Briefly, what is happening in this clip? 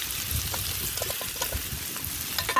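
Parboiled potato chunks sizzling in hot oil in a cast-iron frying pan over an open fire.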